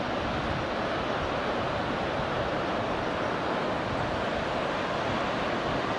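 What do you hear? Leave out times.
Steady rush of sea surf and wind.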